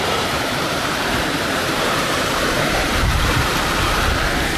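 Small rocky hill stream rushing over boulders, a steady hiss of white water, with a brief low rumble about three seconds in.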